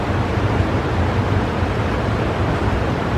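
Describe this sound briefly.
Shallow rocky creek running over a riffle.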